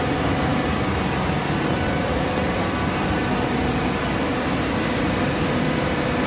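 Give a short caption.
Horizontal hydraulic baler's power unit running.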